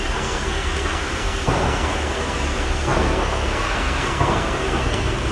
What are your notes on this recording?
In this audio you will hear how the Santa Ana park sounds in the afternoon with sounds of birds, cars, children screaming and running, in the distance you can also hear a game of tennis and shots from the practice site of the Colombian army